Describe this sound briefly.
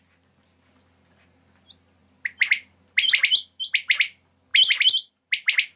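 Several caged common quails (batair) calling, short sharp notes repeated in quick runs with the birds overlapping.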